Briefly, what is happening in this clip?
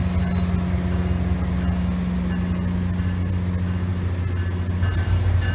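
Virginia Railway Express MP36PH-3C diesel locomotive running with a steady, loud low drone from its engine.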